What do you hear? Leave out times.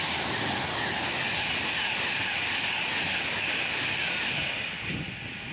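Class 390 Pendolino electric express train passing through the platform at speed.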